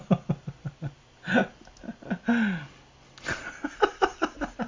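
A man laughing: scattered short, breathy chuckles that pick up into a quick run of laughs near the end.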